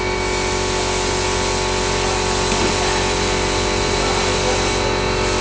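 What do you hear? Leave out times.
A motor running with a steady hum.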